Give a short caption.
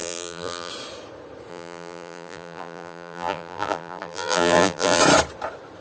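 Plastic parts of a vacuum cleaner's housing and wiring being handled during disassembly.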